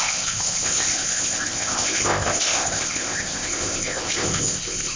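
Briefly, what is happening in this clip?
Tap water running steadily into a stainless steel sink as dishes are washed by hand, with scattered clinks of ceramic bowls and plates against each other and the sink.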